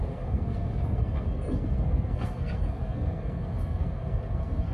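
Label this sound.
diesel locomotive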